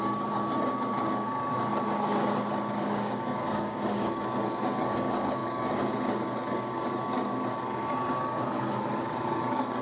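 Milling machine running with its end mill cutting along a steel bar: a steady, unbroken machining sound with a high steady tone over the noise of the cut.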